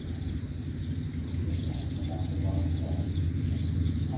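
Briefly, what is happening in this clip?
Dusk ambience: a steady low rumble that slowly grows louder, under faint chirping of birds and insects.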